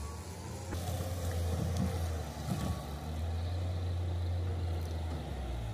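Bobcat skid-steer loader's diesel engine running steadily under load as the machine digs and pulls tree roots out of the ground, a little louder from about a second in.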